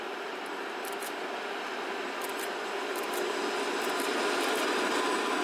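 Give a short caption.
Electric-hauled container freight train passing close by.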